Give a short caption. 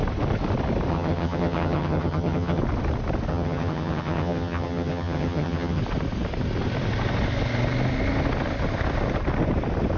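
KTM 1190 Adventure's V-twin engine running under way, mixed with steady wind rush over the microphone.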